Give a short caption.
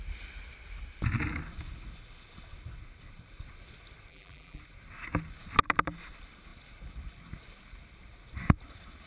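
Water rushing and splashing along the hull of a heeled sailboat sailing hard on a close reach.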